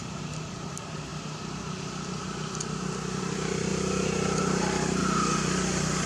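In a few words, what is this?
vehicle engine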